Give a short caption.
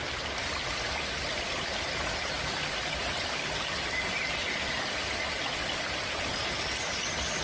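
Steady rush of water running through a beaver dam of branches, with a few short high chirps from birds.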